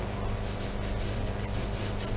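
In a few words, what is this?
paintbrush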